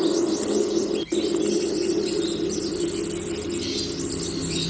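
Forest ambience: many short bird chirps and calls over a steady, dense insect drone. The whole sound drops out for an instant about a second in.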